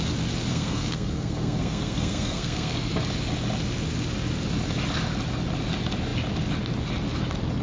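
Diced onion and green pepper sizzling in a stainless-steel skillet, with a few scrapes of a silicone spatula at the start. The sizzle softens about a second in as cheese sauce is poured over the vegetables and stirred in.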